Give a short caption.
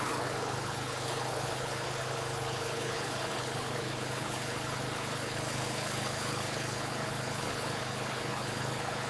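John Deere JA65 walk-behind lawn mower's single-cylinder engine running steadily at a constant speed, having just been brought back to life after not starting.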